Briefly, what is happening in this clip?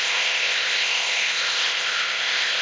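A few metal clanks at the bench vise as the lawn mower blade is clamped.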